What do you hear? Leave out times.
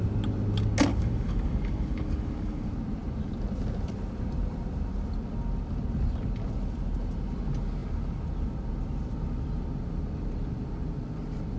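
Low rumble of a car's engine and tyres heard from inside the cabin at low speed.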